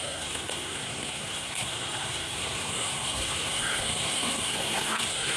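Kitchen knife slicing onions on a small wooden cutting board, with three sharp taps of the blade on the board over a steady background hiss.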